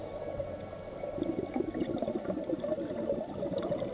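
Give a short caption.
Scuba diver's breathing bubbles underwater.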